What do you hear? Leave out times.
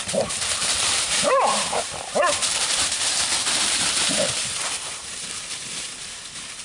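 Entlebucher Mountain Dogs play-fighting in dry fallen leaves: a steady rustle and scuffle of leaves underfoot, with four short playful barks.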